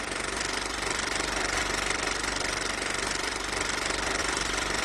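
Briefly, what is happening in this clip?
Film projector running steadily, its motor whirring with a light mechanical rattle that does not change at all through the shots.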